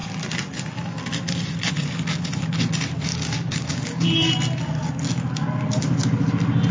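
Thin tracing paper crackling and rustling as it is handled and trimmed, with scattered sharp little clicks, over a steady low hum.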